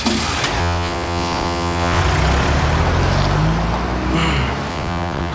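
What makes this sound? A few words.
car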